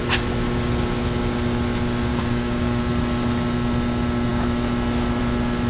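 Steady electrical mains hum, a constant low drone of a few fixed pitches under faint hiss, with a few faint clicks.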